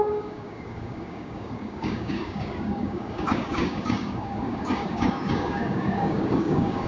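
A CC206 diesel-electric locomotive sounds its horn in one chord that ends about half a second in. The locomotive then runs light toward the listener, its engine and wheel noise growing louder. A series of clacks from the wheels crossing rail joints comes between about two and five and a half seconds in.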